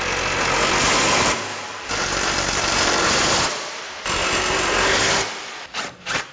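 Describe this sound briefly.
Cordless impact wrench hammering bolts tight.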